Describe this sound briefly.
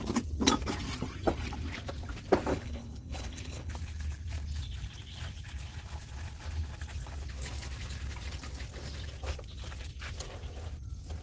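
Water from a garden hose pouring and trickling into plastic basins as vegetables are rinsed by hand.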